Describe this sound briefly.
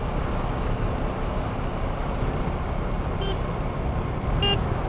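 A vehicle engine running on the move over steady road noise.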